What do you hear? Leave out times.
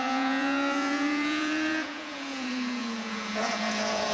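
Hill-climb race car engines accelerating hard up through the gears. The pitch climbs and drops sharply at each upshift, several times in quick succession.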